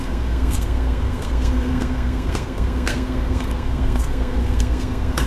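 Panini Mosaic football trading cards being flipped through by hand: scattered light clicks and flicks as the stiff cards slide off one another, over a low steady hum.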